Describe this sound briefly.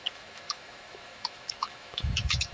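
Computer keyboard keys clicking as a terminal command is typed: faint, slow, irregular keystrokes.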